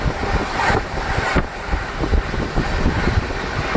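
Wind buffeting the microphone in irregular gusts over a continuous vehicle rumble.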